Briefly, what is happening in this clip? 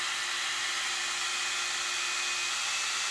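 Amika hot-air blower brush running steadily, a continuous rush of air with a high whine, as it is drawn slowly through a section of hair to blow it dry and straight.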